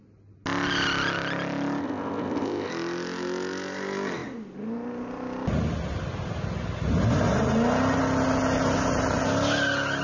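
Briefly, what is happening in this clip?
Twin-turbo Ford Mustang's Coyote 5.0 V8 at full throttle on a burnout and launches, with the rear tyres spinning and squealing. The engine pitch climbs in long sweeps and drops back several times, in separate takes cut one after another.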